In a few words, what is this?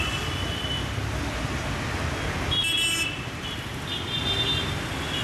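road traffic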